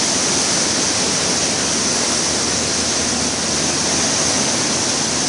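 Steady, even hiss of a heavy rainstorm, with no separate events standing out.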